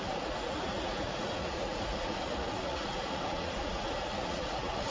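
A heating torch burning with a steady, even rush, heating a seized broken exhaust-manifold bolt towards red hot so that the metal expands and the bolt can be extracted.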